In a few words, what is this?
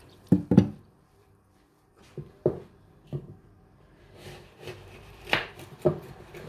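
water tap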